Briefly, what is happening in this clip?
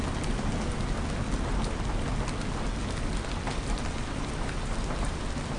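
Cold, hard, near-freezing spring rain falling steadily, with many sharp drop impacts ticking through it. A low, uneven wind rumble runs underneath.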